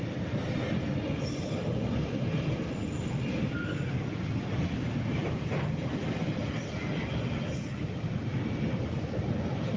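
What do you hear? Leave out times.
Intermodal freight train's container wagons rolling past close by at speed: a loud, steady rumble of steel wheels on the rails.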